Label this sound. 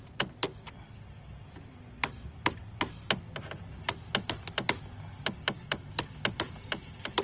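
battery terminal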